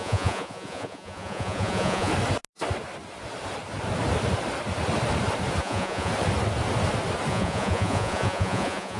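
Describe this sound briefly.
Large, powerful waterfall: a heavy torrent pouring over a rock lip, a loud, steady rush of water with a deep fluttering rumble from wind buffeting the microphone.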